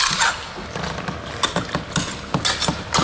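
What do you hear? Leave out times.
Barnacles being knocked and scraped off a concrete bridge piling by hand at the waterline.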